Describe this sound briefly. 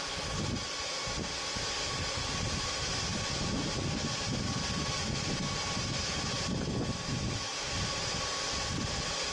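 Hand hammer striking hot steel on an anvil while drawing the tines of an iron cooking fork to a point.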